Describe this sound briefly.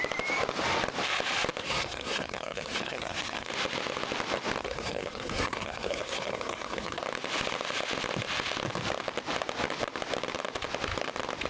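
Fireworks finale: a rapid, unbroken barrage of aerial shell bursts and crackling, many reports overlapping with no pause.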